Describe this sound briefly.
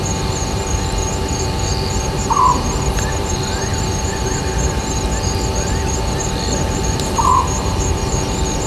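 Night-time bush sounds: a high insect trill pulsing rapidly and steadily.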